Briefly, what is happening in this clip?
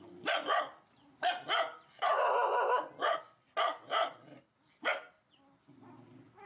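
A dog barking in short, sharp barks, several in quick succession.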